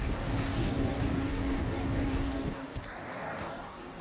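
Pop-up camper's propane furnace running with its burner lit: a steady rumble of blower and flame with a constant hum, loud up close, then quieter about three seconds in, with a couple of light clicks near the end.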